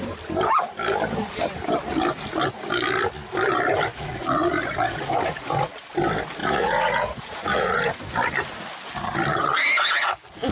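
A sow squealing again and again in loud cries as catch dogs hold her.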